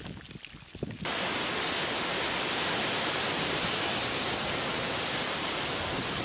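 Steady rushing hiss of surf and steam where lava pours off sea cliffs into the ocean, starting abruptly about a second in. Before it comes uneven low rumbling with a few sharp clicks.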